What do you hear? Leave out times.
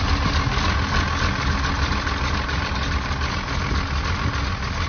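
A 1963 Mercedes-Benz 220SEb's fuel-injected straight-six idling steadily, running rich and overfuelling.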